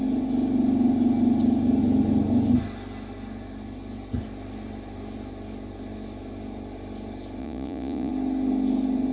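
A steady low mechanical hum from a running motor. It drops sharply with a soft thump about three seconds in, gives a small knock a second later, and swells back up near the end.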